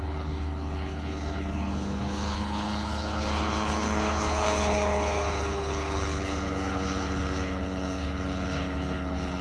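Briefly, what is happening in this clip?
Engine of a radio-controlled Seagull Ju 87 Stuka model running in flight, its pitch rising and falling as the plane passes overhead.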